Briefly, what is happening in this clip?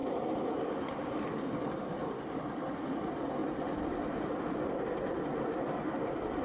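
Coal-fired 7.25 inch gauge miniature steam locomotive running along its track, heard close up from the driver's seat on the tender: a steady mechanical running sound of the engine and wheels on the rails.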